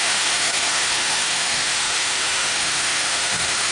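Arborio rice and leeks sizzling steadily in a frying pan with stock, stirred with a wooden spoon.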